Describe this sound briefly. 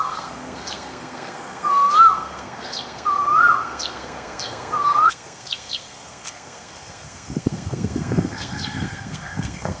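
Green-billed malkoha calling.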